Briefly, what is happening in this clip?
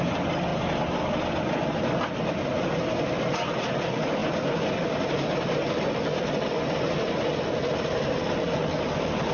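Agronic MR820 round baler-wrapper running behind its tractor, a loud steady machine noise with a mid-pitched whine.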